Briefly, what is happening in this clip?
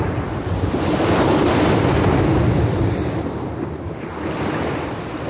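Small sea waves breaking and washing up the beach.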